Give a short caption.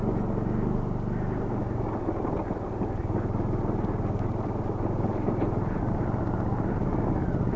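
Bajaj Dominar 400's single-cylinder engine running steadily while the motorcycle rides over a rough, rocky dirt track, heard from a camera mounted on the bike.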